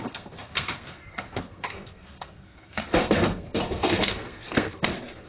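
Plastic pet carriers knocking, scraping and rattling as they are set down and shifted on the floor of a van, a run of irregular clattering bumps that is busiest about halfway through.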